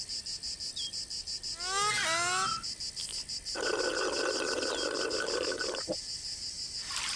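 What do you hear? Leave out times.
A steady, high, finely pulsing chorus of insects chirring in a grassy field.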